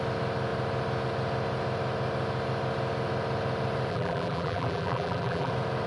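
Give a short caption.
A steady hiss of air.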